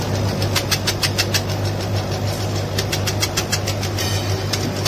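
CO2 laser engraving machine with a rotary attachment engraving a glass bottle: rapid, regular ticking, about seven ticks a second, over a steady low hum.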